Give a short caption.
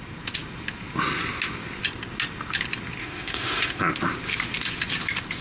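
Plastic parts of a Generations Toys Gravity Builder Mixmaster transforming robot figure being handled and pressed together: irregular small clicks and rubbing.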